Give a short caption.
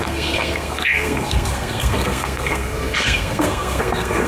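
Chickens calling: many short, falling calls.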